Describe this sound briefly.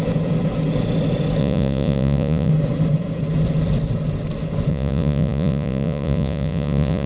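Car engine running at a steady, moderate pitch under heavy road and wind noise while driving at speed.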